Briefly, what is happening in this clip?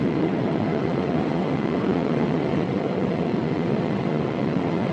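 Flight-line sounds around Gripen jets. First come a few sharp clicks and knocks of ground crew handling panels on the aircraft.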